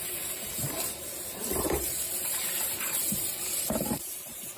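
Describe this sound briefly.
Kitchen tap running into a stainless steel sink as yogurt-marinated venison is rinsed in a bowl beneath it, with a few clunks and splashes of handling.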